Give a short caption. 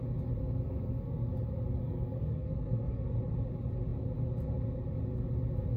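Hunter baseball-themed ceiling fan running, a steady low hum and rush of air with no change in speed.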